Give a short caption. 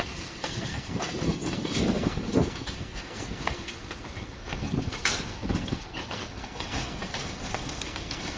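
CSX freight train's tank cars and boxcars rolling past close by, their wheels clattering over the rail joints.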